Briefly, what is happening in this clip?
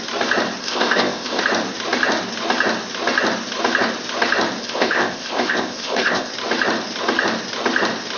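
Through-hole auto insertion machine running.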